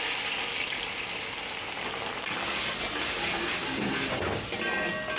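Chopped onions dropped into hot peanut oil in a metal pan: a loud sizzle starts suddenly as they hit, and the oil keeps frying with a steady sizzle. A steel spatula scrapes and stirs them a few times, about halfway through and near the end.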